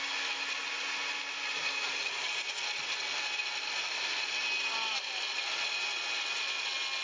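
Countertop blender running at full speed, its motor whirring steadily as it churns a thick tomato-juice mixture; the motor's tone shifts slightly about four and a half seconds in.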